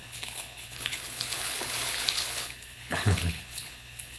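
A piglet chewing dry cereal off the floor: faint crackly munching with small clicks, over a steady low hum. A brief, louder low sound comes about three seconds in.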